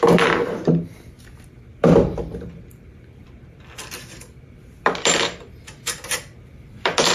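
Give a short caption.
Bolts and small metal machine parts clicking and clinking as they are handled and fitted by hand on a CNC router's gantry: scattered light clicks.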